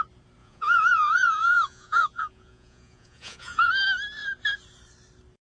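A man's high-pitched, wheezy giggling in bursts: two quick squeaks, a long warbling whine about half a second in, two more short squeaks, then another long wavering one about three and a half seconds in.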